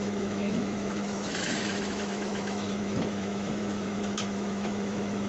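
Industrial sewing machine running while fabric is fed under the foot: a steady motor hum with soft fabric rustle, and a single sharp click about two-thirds of the way through.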